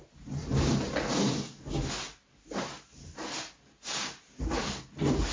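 Inflated exercise ball creaking and rubbing under a person's weight as he sits on it and shifts about, in irregular bursts, the loudest near the end.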